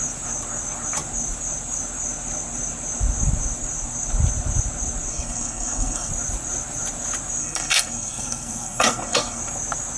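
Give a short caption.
A steady high-pitched pulsing chorus of insects with a few scattered clicks and knocks.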